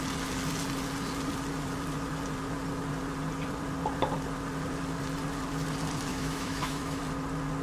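Chopped tomatoes and onions sizzling gently in oil in a non-stick frying pan: a steady soft hiss with a low hum under it. A couple of faint clicks a little past halfway, and another near the end.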